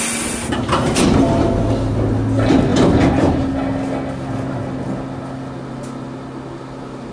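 Hankyu 6300 series train stopped at a station: a short, loud hiss of released air, then the sliding doors working with several clunks over the next few seconds, leaving a steady low hum from the car's equipment.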